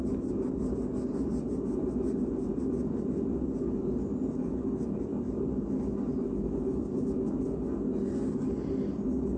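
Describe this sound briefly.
Pencil drawing lines on a large sheet of paper, scratching and rubbing as it traces a curve, over a steady low room hum.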